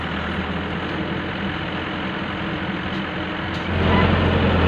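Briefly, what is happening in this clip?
Wheeled excavator's diesel engine running steadily as the machine travels with a load of pipe in its bucket.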